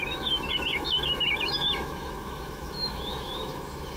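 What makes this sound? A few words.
songbird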